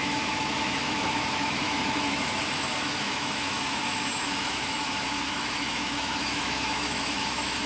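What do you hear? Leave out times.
Vertical band sawmill running steadily while a plank is fed through the blade and ripped lengthwise: a continuous even machine drone with a steady tone in it and no breaks.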